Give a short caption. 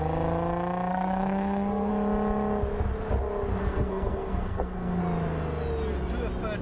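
Twin-turbo V6 of a 1576 bhp Nissan R35 GT-R under hard acceleration.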